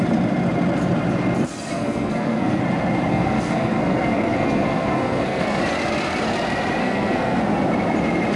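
Diesel locomotive, the shunter Y137, moving past close by: engine running with wheels rolling on the rails and a faint squeal. The sound changes abruptly about one and a half seconds in.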